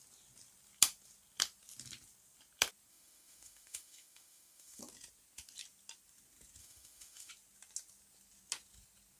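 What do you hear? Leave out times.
Dry glam soap crunching and crackling as it is broken up, in irregular short crunches and sharp crackles with pauses between. Several crunches are louder.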